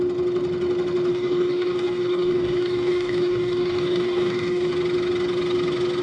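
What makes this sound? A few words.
wood lathe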